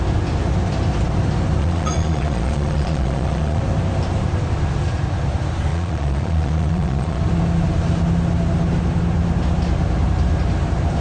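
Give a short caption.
Scania L94UB bus's rear-mounted diesel engine and driveline running while under way, heard from the rear seats: a steady low rumble with an engine note that rises and falls as it pulls and changes gear.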